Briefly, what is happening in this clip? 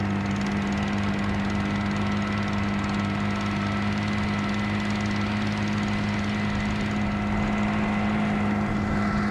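Small outboard motor running steadily at a constant pitch, driving the boat along at speed.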